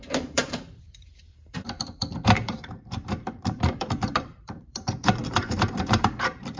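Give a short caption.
Picking the key lock of a Notifier fire alarm control panel: a metal pick scraping and clicking in the keyway in irregular spells, with a few sharper knocks.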